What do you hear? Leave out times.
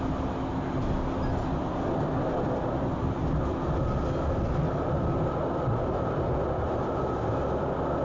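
NGT8B tram running along street track, heard from inside the car: a steady rumble of wheels on rail and running gear.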